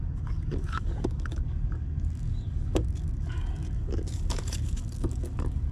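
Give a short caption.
Handling noise as an angler works pliers and a line to unhook a small jack: scattered small clicks, taps and rustles over a steady low rumble.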